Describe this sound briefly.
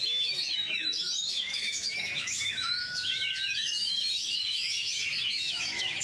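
Many caged oriental magpie-robins (kacer) singing in competition at once: a dense, overlapping, unbroken chorus of whistles, chirps and trills.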